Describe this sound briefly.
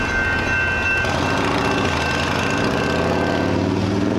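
Railroad grade-crossing bells ringing steadily while the crossing gate arms rise after a light rail train has passed.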